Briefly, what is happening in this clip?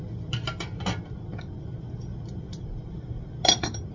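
Metal clinks and taps of a stainless steel nokedli (spaetzle) maker being handled.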